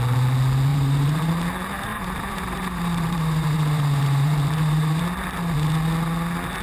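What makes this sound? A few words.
kart engine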